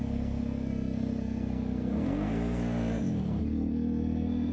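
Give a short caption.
Kawasaki KFX 700 ATV's V-twin engine running at a steady throttle.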